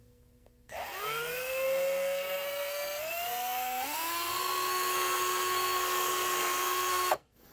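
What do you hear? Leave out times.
Electric drill with an 11/32-inch bit drilling out a locating pin broken off the old plastic transmission housing, stuck in a KitchenAid mixer's gear case.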